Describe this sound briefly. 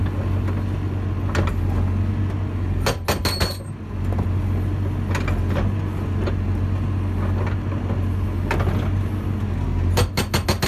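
OMP TM125SA hydraulic breaker (275 kg) on a CAT 432F backhoe loader hammering its chisel into a pile of stones in four short bursts of rapid blows, with scattered lighter knocks between them. The backhoe's diesel engine runs with a steady low hum underneath.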